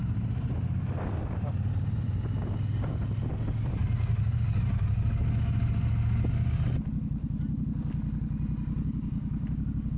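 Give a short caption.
Motorcycle engine running as the bike rides along with wind noise over the microphone.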